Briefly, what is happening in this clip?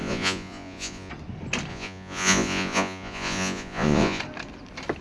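Scattered knocks and short metallic rattles from a wooden handcart's large spoked wheel being handled.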